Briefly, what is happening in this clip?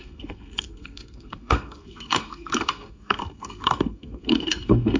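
A person chewing and biting chunks of eating chalk close to the microphone: irregular crisp crunches and clicks.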